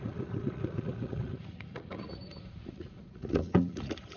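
Boat motor running with a steady pulsing hum that cuts out about one and a half seconds in, followed by scattered knocks and clunks on the boat, the loudest pair near the end.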